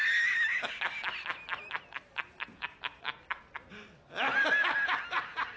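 A man laughing hard in a high, squealing voice: a long squeal, then a fast run of short ha-ha pulses, then another squeal about four and a half seconds in, breaking back into quick pulses.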